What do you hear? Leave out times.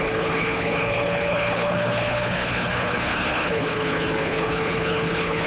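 Mercedes-AMG GT3's 6.2-litre V8 heard from inside the car at full throttle, its note climbing slowly through a long gear.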